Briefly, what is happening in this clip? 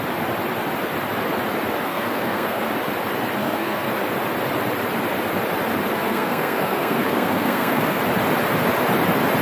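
Steady rush of a waterfall and its rocky stream, growing gradually louder as it is approached.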